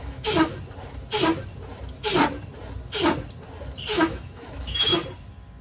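A semi-truck's air brakes being fanned: the brake pedal is pumped about once a second, and each time it lets out a short hiss of exhausting air. It happens six times, bleeding down the air pressure toward the low-air warning point.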